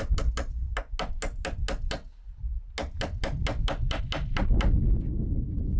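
Rapid hammer blows on wood, about six a second, while a handrail board is fixed to wooden cabin steps, in two runs with a short break about two seconds in.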